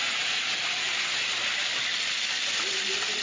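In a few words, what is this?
frying food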